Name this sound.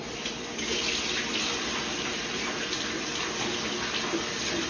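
water tap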